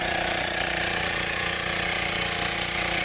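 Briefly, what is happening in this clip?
Power weeder's small engine running steadily under load as its rotary tines till the soil.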